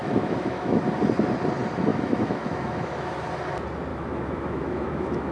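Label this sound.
diesel locomotive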